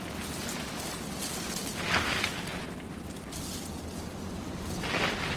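Dry autumn leaves rustling, in a few louder swells.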